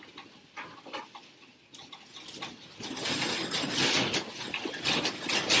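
Classroom furniture and fittings rattling and clattering as an earthquake shakes the room. Scattered quiet knocks grow about three seconds in into a dense, steady rattle.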